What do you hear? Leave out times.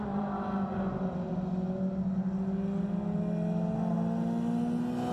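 Race car engines running at speed around an oval track, their drone rising and falling as the cars circle.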